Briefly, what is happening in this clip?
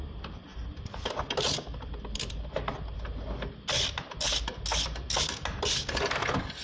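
Hand ratchet clicking in quick runs of strokes, several bursts with short pauses between them, as the E-Torx bolts holding the exhaust pipe to the manifold are loosened.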